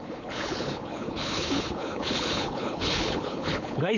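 Dry ice boiling in an air cooler's water tank: a steady rushing, seething hiss that swells in several surges.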